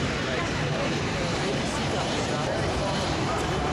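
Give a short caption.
Twin turbofan jet engines of an Air Force C-20 (Gulfstream III) rolling along the runway after landing.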